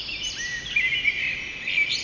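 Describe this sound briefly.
Songbirds singing together, a dense chorus of chirps and trills.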